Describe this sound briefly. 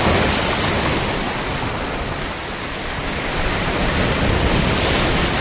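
Sea waves breaking and washing in the surf, swelling and easing in a few long surges.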